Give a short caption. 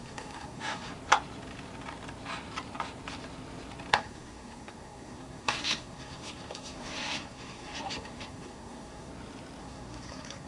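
Scissors snipping through printed paper in short, scattered single cuts around a curving leaf-shaped edge.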